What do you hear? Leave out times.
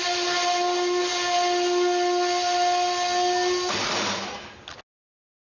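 Amtrak GE Genesis locomotive's K5LA five-chime horn sounding three blasts.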